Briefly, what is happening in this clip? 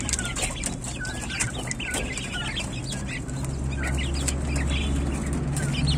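A brood of quail chicks, about two weeks old, peeping and cheeping in short calls. The calls come continually and overlap, over a low steady hum and a few light clicks.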